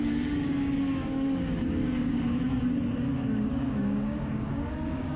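Modified sedan race cars' engines running hard on a dirt oval, several at once, their pitch rising and falling as they lift off and accelerate through the turns.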